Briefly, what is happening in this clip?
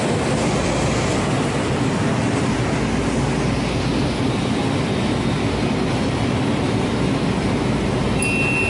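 Manila LRT Line 1 light-rail train running: a steady rumble of the car on the rails.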